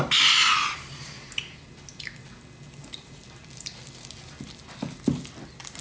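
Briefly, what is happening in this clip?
Metal spoon stirring and mashing sticky melted-marshmallow slime in a bowl, with soft scattered clicks, squelches and a few knocks against the bowl.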